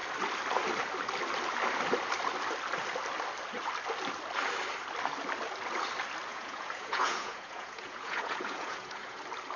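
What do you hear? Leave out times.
A fast-flowing river running high, rushing steadily over shallow rapids, with a few brief louder splashes.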